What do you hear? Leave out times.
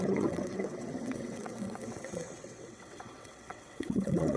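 Scuba diver breathing through a regulator underwater.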